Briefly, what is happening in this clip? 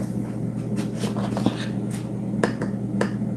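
A few faint, sharp clicks and taps, spread unevenly, from handling a small dye spoon, over a steady low hum.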